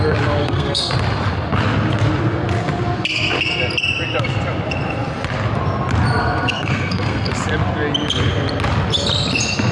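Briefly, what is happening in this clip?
A basketball being dribbled hard on a hardwood gym floor, bounce after bounce, echoing in a large gym. Short, high sneaker squeaks come and go throughout.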